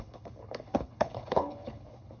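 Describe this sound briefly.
Clear plastic wrapping crinkling and rustling as it is handled, with many irregular sharp clicks and crackles.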